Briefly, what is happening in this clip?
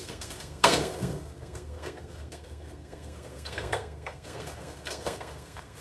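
X-Acto knife working at the tough plastic zip ties that hold an RC truck in its packaging, with sharp snaps and clicks over rustling plastic and cardboard.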